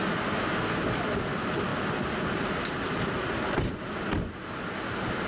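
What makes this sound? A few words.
car door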